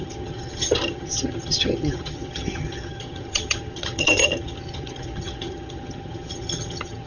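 Light clicks and clinks of small metal items, a pearl-sizing card and an oyster knife, handled on a tabletop, with one sharper clink about four seconds in. A faint steady hum runs underneath.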